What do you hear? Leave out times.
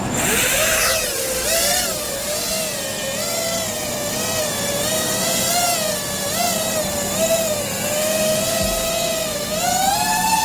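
5-inch FPV quadcopter's four T-Motor Velox V3 2306 2550KV brushless motors and props whining in flight.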